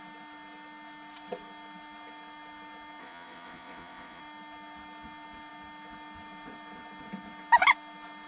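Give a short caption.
Steady electrical hum of a laser cutter, made of several fixed tones. About six short, sharp squeaks come at irregular intervals over it.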